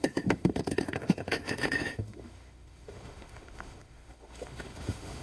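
Small casting reel and fishing line being handled by hand: a quick run of small clicks and ticks for about two seconds, then only faint scattered ticks.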